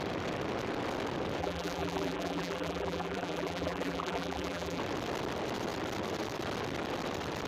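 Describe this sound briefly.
Bajaj Pulsar 150's single-cylinder engine running at speed, under a loud, steady rush of wind over the microphone.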